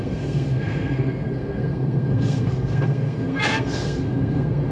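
Funicular railway car running up its inclined track, a steady low rumble heard from inside the car, with a brief higher-pitched noise about three and a half seconds in.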